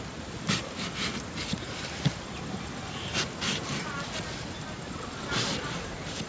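Kitchen knife cutting into a whole watermelon's rind: several short, faint, crisp strokes at irregular intervals as the blade pierces and scores the skin.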